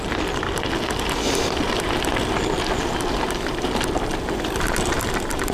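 Ride noise from an e-bike with no suspension on a bumpy dirt track: a steady rumble of tyres rolling on the dirt, broken by many small clicks and rattles from the bike.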